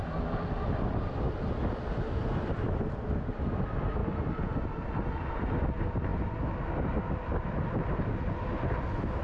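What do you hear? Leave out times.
Riding noise from a moving electric bike.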